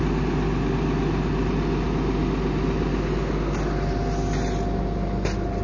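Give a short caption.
Diesel truck engine, the Peterbilt 348's Paccar PX-8 inline six, idling steadily.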